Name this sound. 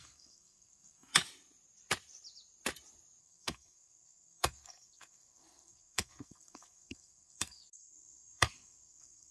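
knocks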